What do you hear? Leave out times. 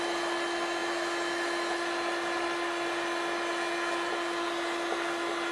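Electric heat gun running steadily, its fan giving a constant hum with a steady whine. A steel scraper scratches softened old varnish off the wooden step.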